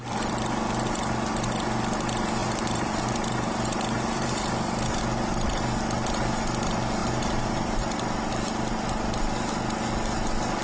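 Steady rhythmic mechanical clatter over a low hum, starting and stopping abruptly, with a few louder knocks in the second half.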